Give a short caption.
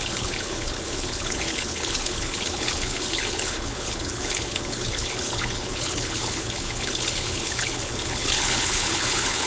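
Kitchen faucet running steadily into a stainless steel sink, the spray splashing over boiled chicken breasts in a metal colander as they are rinsed by hand.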